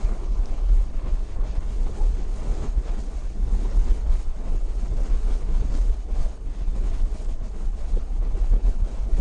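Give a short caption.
Steady wind rush and road noise inside an open-top Honda S660 cruising at speed, with a heavy low rumble of wind buffeting the microphone.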